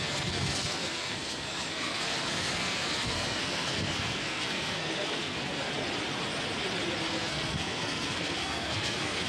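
Heavy tropical-cyclone rain and wind: a dense, steady hiss of downpour, with a few brief low swells where gusts hit.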